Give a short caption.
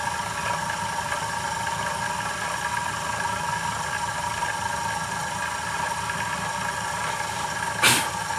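Home-built mini CNC milling machine running, its spindle motor giving a steady whine while a small end mill cuts into a black workpiece.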